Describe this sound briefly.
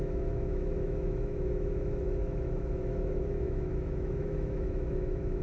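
Car engine running steadily with its pitch unchanging, heard from inside the car with a constant hum.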